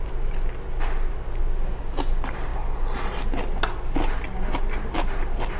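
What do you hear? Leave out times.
A person chewing and biting mouthfuls of stir-fried cabbage and rice, with many small sharp clicks of chopsticks against a bowl and plate, over a steady low hum.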